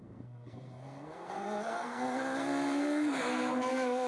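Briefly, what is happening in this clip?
Rally car engine coming up the stage at full throttle.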